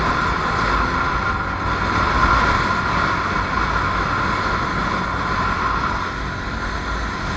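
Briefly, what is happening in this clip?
Can-Am Outlander Max ATV engine pulling away.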